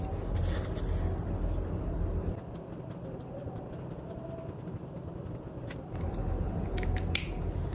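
Felt-tip marker uncapped and rubbed over a paper card to colour in boxes, with a few sharp clicks of the pen and card being handled, over a low background rumble that eases in the middle and comes back near the end.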